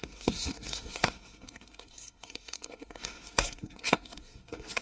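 Box and packaging being opened and handled: crinkling and rustling, with several sharp clicks and knocks.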